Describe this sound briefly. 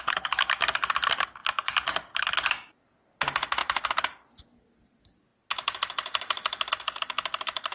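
Fast typing on a Leaven K780 budget mechanical keyboard with factory-lubed linear switches and stabilisers.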